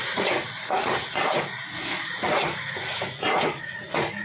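A metal spatula stirring diced potatoes in a metal kadai, scraping and clicking against the pan in irregular strokes a few tenths of a second apart. The potatoes are kept moving so they don't stick to the pan.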